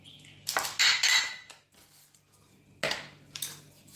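Kitchenware being handled on a counter: a quick cluster of clinks and knocks about a second in, then after a short quiet gap a single sharp knock near three seconds and a lighter one after it.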